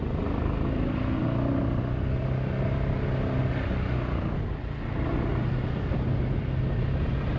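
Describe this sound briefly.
Off-road motorcycle engine running on a dirt trail, its pitch rising and falling with the throttle, mixed with wind rushing on the helmet microphone.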